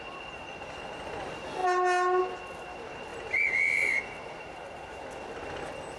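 A small diesel shunting locomotive's horn gives one short blast about one and a half seconds in, over the steady sound of its diesel engine running. About a second and a half later a single higher, shriller whistle note sounds briefly.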